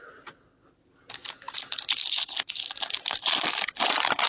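Foil trading card pack wrapper crinkling and tearing as it is opened by hand, a dense crackle that starts about a second in and grows louder toward the end.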